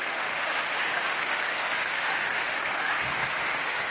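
Audience applauding steadily after a speaker's closing line.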